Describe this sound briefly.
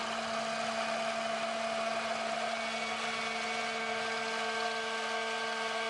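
A table saw running.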